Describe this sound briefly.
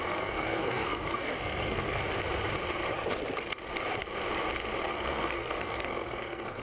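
Onboard sound of an HPI Mini Trophy RC truck running a Velineon VXL-3s brushless system at speed. A steady loud rush of tyre and drivetrain noise on rough pavement, with the motor's whine gliding up and down with the throttle.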